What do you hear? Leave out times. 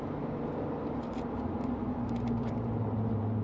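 Nissan 350Z's V6, fitted with an aftermarket Y-pipe and catback exhaust, heard from inside the cabin during a track lap. It holds a fairly steady note with road noise while the car slows from high speed through a long bend.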